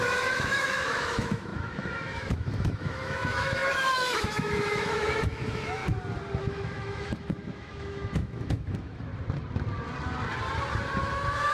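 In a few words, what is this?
race car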